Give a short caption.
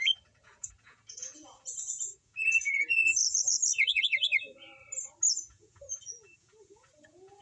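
A brown-chested jungle flycatcher singing in bouts: short phrases of rapid, high trills and whistles broken by brief pauses.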